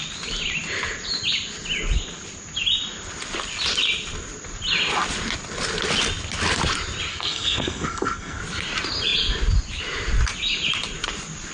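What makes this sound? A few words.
bird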